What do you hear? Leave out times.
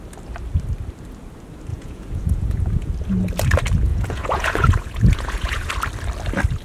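Hands groping through shallow muddy water and mud, with wet squelches, splashes and trickling water.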